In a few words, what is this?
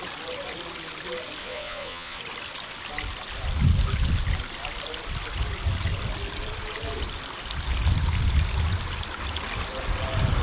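rushing noise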